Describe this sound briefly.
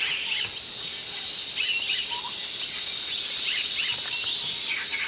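Common mynas chirping.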